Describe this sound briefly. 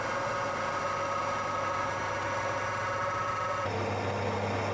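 Halifax 524 metal lathe running under power.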